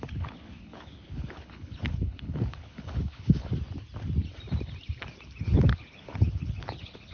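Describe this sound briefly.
Footsteps of a person walking on rough asphalt.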